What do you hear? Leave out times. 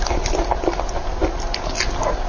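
Close-up eating sounds: soft, creamy cake bitten and chewed off a spoon, with wet mouth clicks and spoon scrapes, over a steady low hum.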